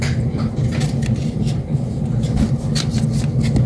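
Glossy trading cards sliding against one another as a stack is flipped through by hand: quiet rustling with a few light ticks.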